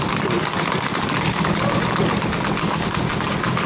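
Hooves of gaited horses singlefooting on a paved road: a fast, even clatter of hoofbeats over a steady low engine hum.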